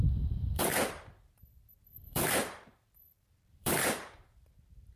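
Three pistol shots from a 9mm Glock 17 with a drilled, hand-serrated slide, each a sharp crack with a short tail, about a second and a half apart.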